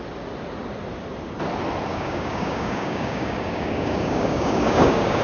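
Ocean surf breaking on a sandy beach: a steady wash of waves that builds to a loud crash of a breaking wave about four and a half seconds in, then eases off.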